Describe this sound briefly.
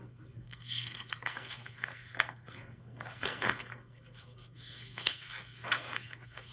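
Pages of a thin-paper Hobonichi Cousin planner, thickened with taped-in photos and washi tape, being turned one after another: irregular paper rustles and crinkles with short pauses between them.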